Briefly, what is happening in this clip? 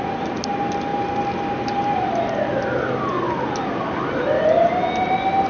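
Overhead wires whistling in a blizzard wind.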